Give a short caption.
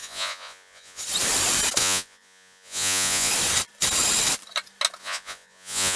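Work on a pine bench frame.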